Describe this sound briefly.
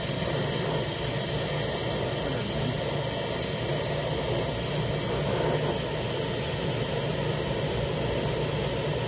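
High-flow nitrogen rushing backward through a refrigeration unit's multiple-orifice metering header and out of the open liquid line, a loud steady hiss with faint whistling tones, while a brazing torch heats the orifices; the purge is blowing wax and broken-down oil debris out of restricted orifices.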